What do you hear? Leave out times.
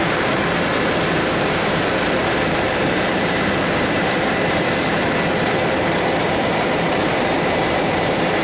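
Helicopter in flight, heard from inside the cabin: the engine and rotor make a steady, loud, unchanging noise, with a faint high steady whine in it.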